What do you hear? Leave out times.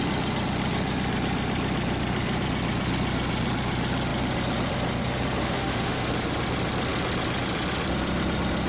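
An old Allis-Chalmers tractor's gasoline engine running steadily just after a cold start on choke, having sat unused for two to three weeks.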